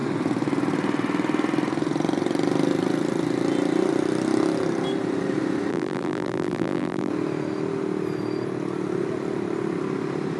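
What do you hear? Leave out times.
Dense road traffic on a multi-lane city avenue: a continuous mix of car, van and motorcycle engines and tyres, swelling each time a nearer vehicle passes.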